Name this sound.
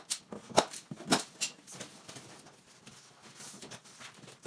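cardboard box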